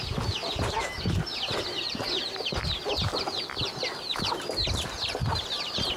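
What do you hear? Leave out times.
Domestic chickens: chicks cheeping constantly, a dense run of short, high, falling peeps, with a few soft low knocks in between.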